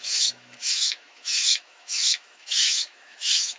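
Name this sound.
cloth rubbing paper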